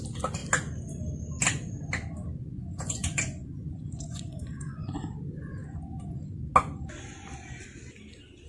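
Scattered light clicks and taps of a tiny steel spoon against a small clay pot as potato masala is scooped out and served, the sharpest click about six and a half seconds in, over a low steady background hum.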